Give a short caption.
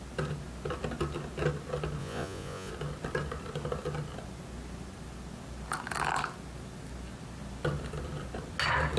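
Wire whisk beating egg yolks, sugar and milk in a glass bowl.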